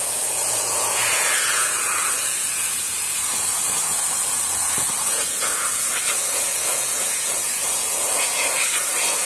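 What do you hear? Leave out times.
High-pressure water jet from a pressure washer hitting a concrete wall base: a steady, loud hiss whose tone shifts as the jet moves over the surface.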